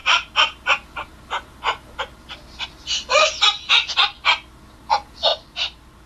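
A person laughing in short, high-pitched bursts, about three a second, coming thicker and faster around the middle and trailing off near the end.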